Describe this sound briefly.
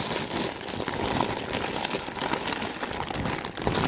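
Foil wrapper of a large chocolate egg crinkling and rustling as hands peel it off, with a few brief pauses.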